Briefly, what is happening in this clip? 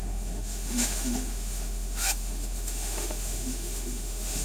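Inside a moving SUV's cabin: steady low engine and road rumble.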